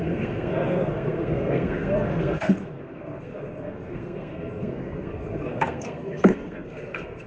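A solid-fuel boiler's steel cleanout hatch cover is unscrewed and taken off: a sharp metallic clack about two and a half seconds in, then a few lighter knocks. The chatter of a crowded hall runs under it.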